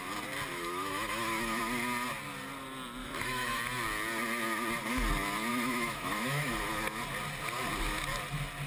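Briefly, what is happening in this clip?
Motocross bike engine heard up close from on board, revving up and down continuously with the throttle and gear changes.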